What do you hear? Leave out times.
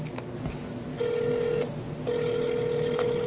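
Outgoing call heard through a phone's speaker.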